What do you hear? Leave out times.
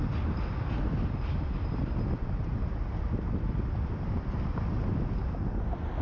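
Steady wind rush on the microphone of a moving velomobile, mixed with road noise and nearby car traffic.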